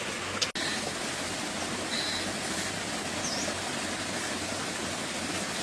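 Steady outdoor background hiss, even and water-like, with a few faint high chirps. It drops out briefly with a click just under half a second in.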